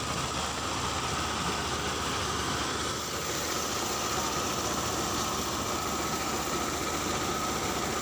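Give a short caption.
Diskmill 45 grinding mill with modified steel-toothed blades running at speed and grinding grain: a loud, steady mechanical drone with a constant whine.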